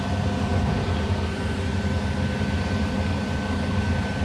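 Steady hum and hiss, with a constant high whine over it, that does not change.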